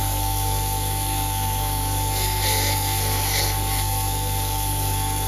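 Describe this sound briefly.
Bench grinder motor running steadily with a wire wheel.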